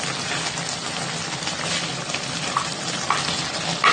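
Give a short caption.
Wok of teriyaki broth simmering with a steady hiss, while a spatula knocks and scrapes against the wok and a plate about a dozen times as mushrooms and carrot sticks are pushed in.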